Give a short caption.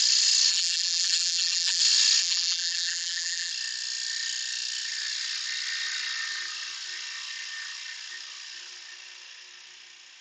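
Turning tool cutting across the face of a small wooden box lid spinning on a wood lathe.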